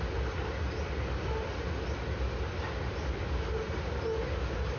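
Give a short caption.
Freight train of tank cars rolling steadily across an overhead concrete bridge: a continuous low rumble of wheels on rail.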